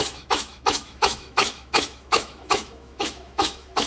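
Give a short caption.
A cat licking itself close to the microphone.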